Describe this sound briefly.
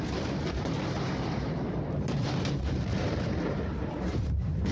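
Gas pipeline explosion heard through a phone microphone.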